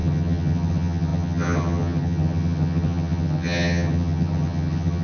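A steady low mechanical hum runs throughout, with two short breaths about one and a half and three and a half seconds in.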